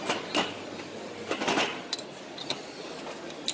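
Irregular metal clicks and clinks as the crimping head is fitted onto a Milwaukee M18 cordless hydraulic cable cutter/crimper, over steady background hubbub. The loudest knocks come about half a second in and just past one and a half seconds in.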